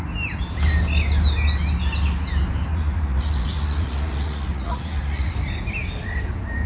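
Small birds chirping in many short, quick calls that slide up and down, over a steady low rumble that is strongest from about half a second in to about two and a half seconds in.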